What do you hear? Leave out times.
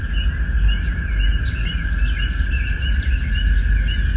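Outdoor ambience: birds chirping repeatedly over a steady high drone and a low rumble.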